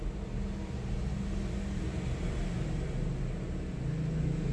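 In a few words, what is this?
rumble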